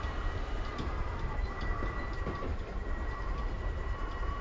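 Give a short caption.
R32 subway train running on the rails, with a steady rumble and wheel noise.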